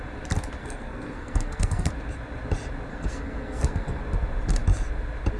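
Irregular light clicks and taps in small clusters, some with a soft low thump beneath them.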